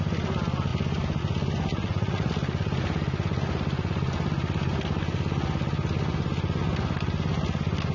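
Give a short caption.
Galangal grinding machine driven by a 6.5 hp engine, running steadily at full speed while it mills galangal, the engine drone mixed with the hiss and rattle of the crushed material.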